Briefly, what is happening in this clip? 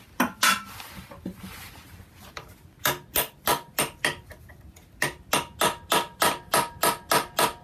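Hand ratchet wrench clicking as it is worked on a Torx T27 flange bolt.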